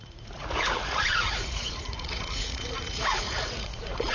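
Spinning reel being cranked to wind in line, with a few brief swishing sounds spaced about a second apart.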